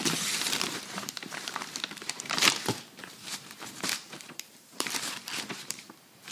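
Plastic packaging of pet-treat packets crinkling and rustling as the items are handled and gathered together, with louder crackles about two and a half seconds in and again near the end.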